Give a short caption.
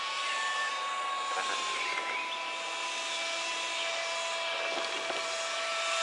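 Motor and propeller of a radio-controlled paramotor running as a steady whine.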